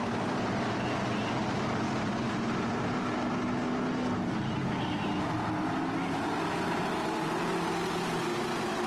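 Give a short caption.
A pack of street stock race cars running flat out on a dirt oval. Their engines blend into one continuous loud roar, with pitches that rise and fall as the cars accelerate and lift through the turns.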